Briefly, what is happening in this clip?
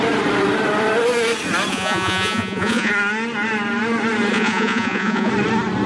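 Several classic 50cc two-stroke motocross bikes racing, their engines heard together, each revving up and down as the riders work through the track.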